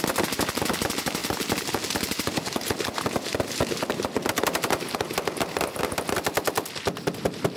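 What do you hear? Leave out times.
Many guns on a firing line shooting at once, including submachine guns: a dense, unbroken stream of overlapping shots.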